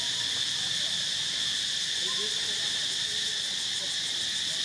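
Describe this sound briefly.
Insect chorus: a steady, high-pitched drone that does not let up.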